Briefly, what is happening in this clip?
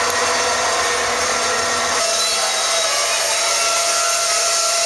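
Brakes on a slowing freight train squealing as it comes to a halt: a loud, shrill screech of several high tones sounding at once, with the mix of tones shifting abruptly a few times.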